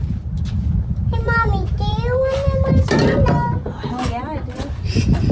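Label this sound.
child voice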